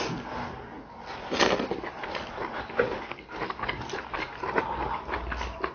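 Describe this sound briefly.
Close-miked eating: irregular wet chewing and lip-smacking, with scattered clicks and squishes, as rice and fish curry are eaten by hand.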